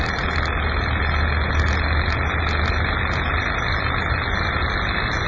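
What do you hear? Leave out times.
Small solar-powered Stirling engine running steadily, driven by sunlight from a Fresnel lens focused on steel wool inside its glass displacer chamber.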